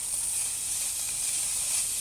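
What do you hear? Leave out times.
Ground beef sizzling steadily as it browns in its own fat in a nonstick pan, with no oil added.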